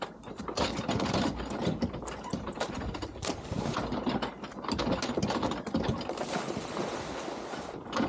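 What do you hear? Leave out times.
Gusty wind buffeting the microphone, rising and falling unevenly, mixed with irregular knocks and creaks from the wooden dock the camera sits on.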